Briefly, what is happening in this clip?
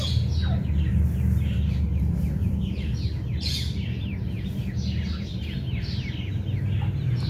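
Grey partridge chicks peeping.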